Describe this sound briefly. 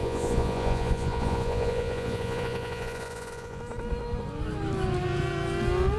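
Sportbike engine held at high revs during a rear-tyre burnout, its note steady and high.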